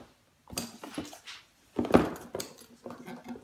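A spiked leather dog collar handled and set on a cardboard box: its metal spikes and studs clink, with a few sharp knocks, the loudest about one and a half seconds in.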